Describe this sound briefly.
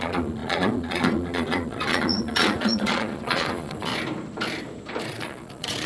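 Tie-down chains and ratchet binders being released from an excavator on a trailer.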